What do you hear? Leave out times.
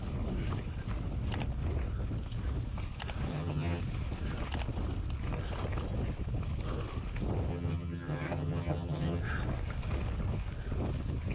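Wind rumbling on the microphone of an action camera on a moving mountain bike, with scattered clicks and knocks from the bike on the trail.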